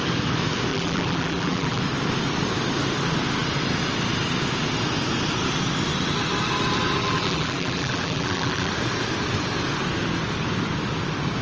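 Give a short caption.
Steady road rumble from riding a motorbike in dense scooter traffic: wind on the microphone mixed with the engines and tyres of the surrounding motorbikes.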